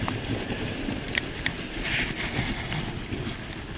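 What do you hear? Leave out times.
Dog sled gliding over packed snow behind a Samoyed team: a steady rushing noise of the runners with scattered small clicks and knocks, and wind on the microphone.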